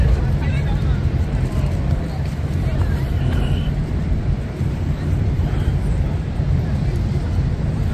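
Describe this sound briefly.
City street ambience: a steady low rumble of road traffic.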